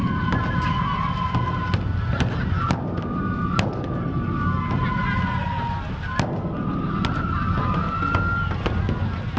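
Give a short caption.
Festival procession with a giant taiko drum: a steady low rumble with irregular sharp cracks, and high held tones sounding over it.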